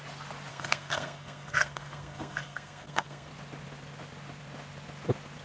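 Scattered light clicks and rustles of hands handling an LED headlight bulb and its packaging, with two soft thumps near the end, over a steady low hum.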